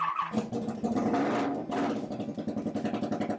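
Honda motorcycle engine cranking on the electric starter, then catching about half a second in and running, with one rev rising and falling, then running on with a steady pulse. It is running on ether alone, because no fuel is reaching the carburettor.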